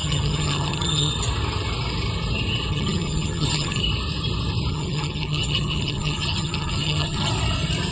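Steady idling engine rumble heard from inside a vehicle stopped in traffic, mixed with the hum of the motorcycles and other vehicles waiting around it.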